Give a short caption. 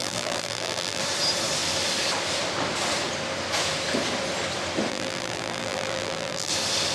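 McDonough band headrig and log carriage at work: the carriage runs back and forth on its rails while the band saw cuts.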